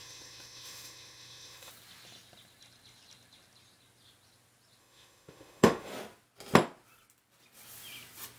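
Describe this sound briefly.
Scattered light clicks and taps of hand work at a workbench.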